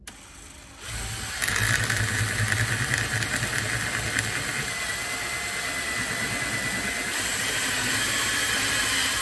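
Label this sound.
power drill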